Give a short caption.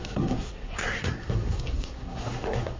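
Cardboard box handled on a wooden table: packing tape sliced with a box cutter, with irregular scrapes, taps and rustles of cardboard and tape as the box is cut and opened.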